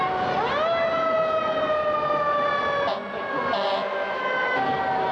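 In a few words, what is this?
siren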